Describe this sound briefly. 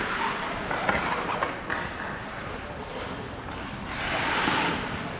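Ice hockey skate blades scraping and hissing on rink ice.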